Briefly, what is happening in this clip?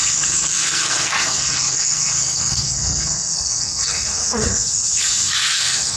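Steady high-pitched drone of insects, with a few short knocks and brief rustles over it.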